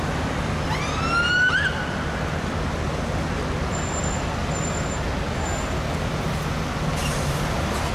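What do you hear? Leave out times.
Whelen Alpha siren on a 2007 Mercedes-Benz Atego fire truck sounding its wail tone over city traffic noise.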